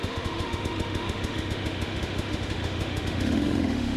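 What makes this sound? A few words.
dirt bike engine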